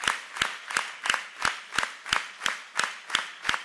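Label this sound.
applause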